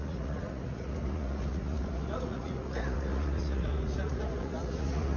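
Indoor show-floor ambience: a steady low rumble under faint, indistinct voices in the distance. A brief louder noise comes near the end.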